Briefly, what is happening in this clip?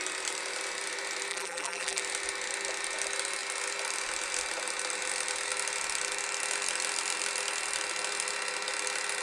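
Light clicks and taps as the sewing machine and its thread are handled.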